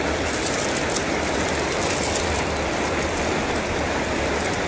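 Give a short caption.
A small stream's water running, a steady even rush with a low rumble beneath.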